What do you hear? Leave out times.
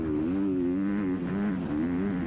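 Motocross bike engine ridden hard, its pitch climbing and dropping again and again as the rider works the throttle and shifts through the gears, over a steady rush of noise.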